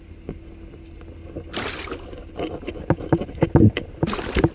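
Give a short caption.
Underwater handling sounds as growth-covered plastic bags are pulled off a boat's propeller and shaft: scattered knocks and bubbling.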